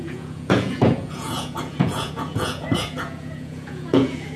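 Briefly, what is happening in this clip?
Plastic pattern ruler knocked and shifted on a cutting table.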